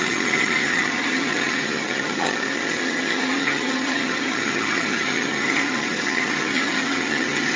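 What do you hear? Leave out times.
Kawasaki Brute Force 750i ATV's V-twin engine running at a steady speed: a faint, even drone that holds nearly the same pitch throughout.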